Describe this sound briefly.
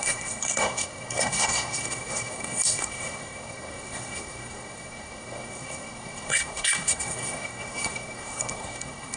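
Five-week-old Boston Terrier puppy giving short, high-pitched squeaks.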